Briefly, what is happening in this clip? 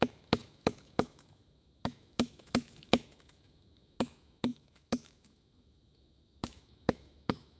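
Fixed-blade bushcraft knife chopping into a thin upright wooden branch.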